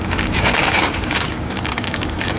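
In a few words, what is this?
candy wrapper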